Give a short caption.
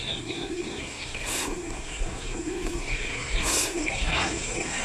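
Outdoor bird ambience.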